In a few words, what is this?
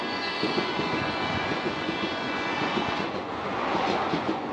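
train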